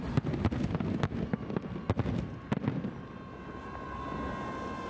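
Fireworks display: a rapid string of shell bursts banging, thinning out after about three seconds as the last bursts fade.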